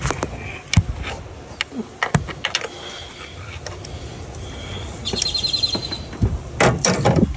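A bird chirps now and then, with a short rapid trill about five seconds in, over scattered sharp clicks and knocks from tools being handled, which bunch together near the end.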